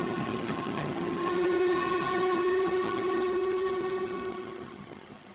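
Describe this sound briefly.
Steam locomotive whistle sounding two long, steady blasts.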